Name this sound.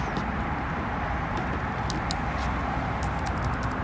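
phone taps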